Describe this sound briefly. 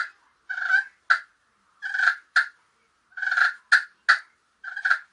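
Buck Baits slate friction pot call purring as the striker is dragged across the slate.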